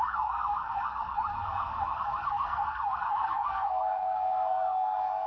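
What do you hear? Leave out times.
Police escort sirens of a passing motorcade. A fast warbling yelp comes first.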